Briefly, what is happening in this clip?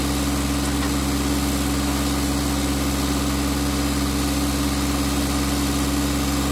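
An engine idling steadily and evenly. A few faint, sharp metallic clinks from steel fence panels being handled on a trailer.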